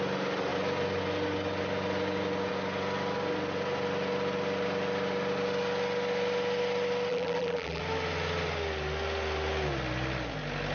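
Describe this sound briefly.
Bad Boy mower's diesel engine running steadily as the machine drives, with a steady high whine over the engine note.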